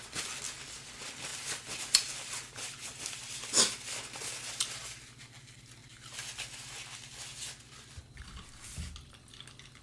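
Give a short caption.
Close-up table and eating sounds.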